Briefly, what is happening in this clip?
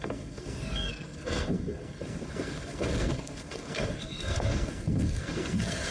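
A lobster pot being hauled up and brought aboard a small boat: a run of irregular knocks and clatter over a steady low wash of boat and water noise.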